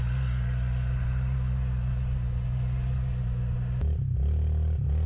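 Drone propellers humming steadily. About four seconds in this gives way abruptly to an ATV engine running as the four-wheeler rides up the dirt trail.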